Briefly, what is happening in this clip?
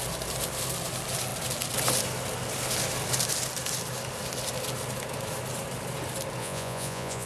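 Weimaraner puppies scampering over dry wood-chip mulch and fallen leaves: irregular crackling and rustling of chips underfoot, with a steady low hum beneath.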